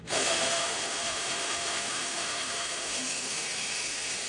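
Cordless electric ratchet with a 10 mm socket running steadily as it spins out a bolt from the radiator support bracket. The motor whir starts about a third of a second in.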